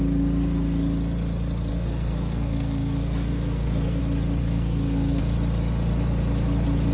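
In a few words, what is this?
sawmill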